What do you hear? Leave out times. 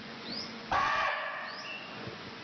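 Red muntjac (barking deer) calling.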